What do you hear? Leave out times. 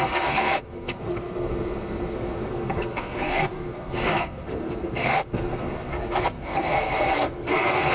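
Bent-shaft elbow hollowing tool cutting inside a spinning ashe juniper vase on a wood lathe.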